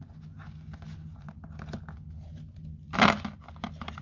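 Tarot cards being handled on a table: soft sliding and rustling of cards, with one louder, brief burst of card noise about three seconds in.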